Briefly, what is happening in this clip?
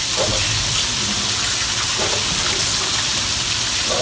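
Breaded chicken gizzards sizzling steadily as they fry in hot oil in a cast-iron skillet. A few brief louder sounds break in.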